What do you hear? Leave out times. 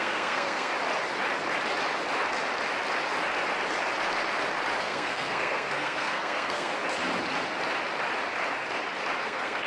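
Audience applauding: a few scattered claps.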